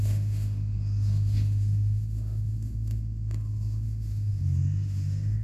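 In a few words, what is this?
footsteps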